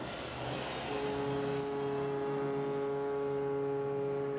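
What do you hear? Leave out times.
Citroën 2CV driving along a street, its engine running.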